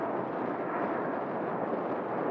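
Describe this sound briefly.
Boeing 787-9 airliner's two General Electric GEnx turbofans at takeoff thrust.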